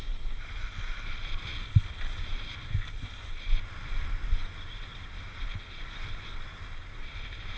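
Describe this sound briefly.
Wind buffeting a helmet-mounted GoPro as the skier runs downhill, a steady low rumble under the hiss and scrape of skis on snow.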